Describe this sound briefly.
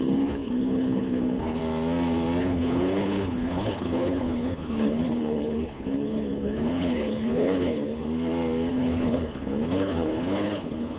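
KTM 300 two-stroke dirt bike engine revving on trail, its pitch rising and falling constantly as the throttle is worked.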